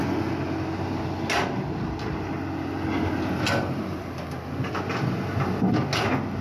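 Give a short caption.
CAT 320C excavator, repowered with a Mercedes-Benz 366 six-cylinder diesel, running steadily under load as it digs.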